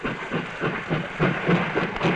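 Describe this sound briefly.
Steam train getting under way.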